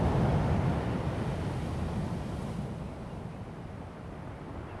南迴公路南興, Dawu Township - the waves
Sound of the waves, birds sound
Zoom H2N MS+ XY